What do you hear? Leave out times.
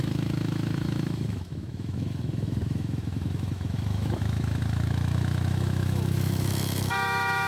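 Motorcycle engine running under way.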